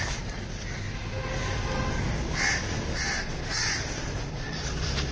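Crows cawing: a few short caws, three of them in quick succession about half a second apart in the middle.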